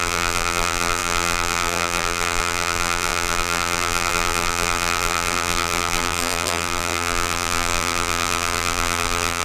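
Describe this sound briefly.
Lull telehandler's diesel engine running at a steady idle-like speed while it creeps its forks up to a loaded trailer.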